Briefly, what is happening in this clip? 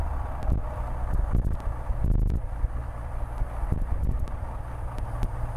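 Cessna L-19 Bird Dog's six-cylinder engine and propeller running at low power in the cockpit during the final approach and flare for landing: a steady low drone with rushing air noise.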